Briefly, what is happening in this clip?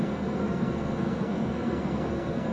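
Steady engine hum and rumble heard from inside a car, strongest low down and unchanging.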